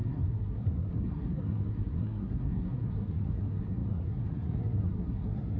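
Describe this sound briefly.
Cabin noise of an Airbus A320 in flight, heard from a window seat over the wing: a steady low rumble of the jet engines and rushing air, with a faint steady hum above it.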